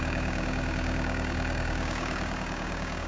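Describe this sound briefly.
Case 590SM backhoe's 99 hp turbo diesel engine running steadily at idle.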